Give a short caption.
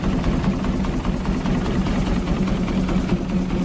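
A steam-powered threshing rig running steadily: a 1915 steam traction engine driving a 1911 Case grain separator by flat belt while it threshes oats.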